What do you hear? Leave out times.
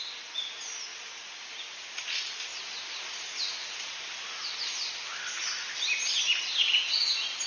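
Many small birds chirping and trilling in a forest.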